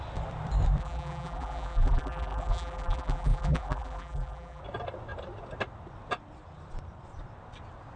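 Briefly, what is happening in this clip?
Clicks and metal clinks of parts and hand tools being handled as the clutch cover is refitted to a Honda ATC 125M engine.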